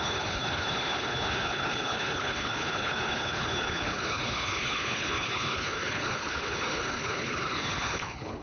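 Electric heat gun running, a steady rush of blown air with a faint high whine, as hot air is played over a spiral suction hose to soften it. It is switched off with a click about eight seconds in, followed by quieter handling sounds.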